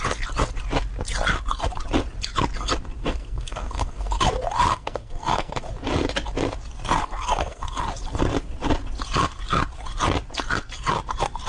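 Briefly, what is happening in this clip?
A person biting and chewing chunks of carbonated ice close to the microphone: dense, continuous crunching as the bubbly, brittle ice breaks apart between the teeth.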